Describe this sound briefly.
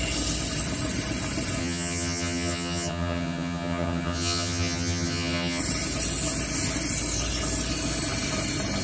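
Wet cabbing machine running, with a steady grinding hiss as a hard plume agate cabochon on a dop stick is held against its grinding wheel.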